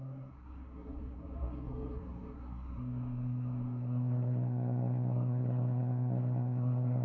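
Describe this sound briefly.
BMW E46 M3's 3.2-litre straight-six running through a Megan Racing exhaust while the car is driven.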